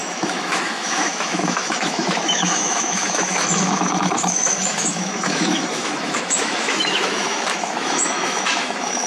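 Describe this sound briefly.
Hummingbirds feeding at flowers.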